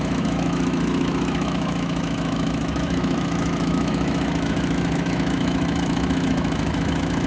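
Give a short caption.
1963 Mercury Merc 350 35 hp twin-cylinder outboard running steadily in a test tank, with water churning around its lower unit. This is its first test run after twenty years laid up, fitted with a new water-pump impeller and new magneto points.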